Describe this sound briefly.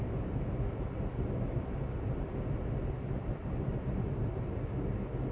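Steady road and engine rumble of a car being driven.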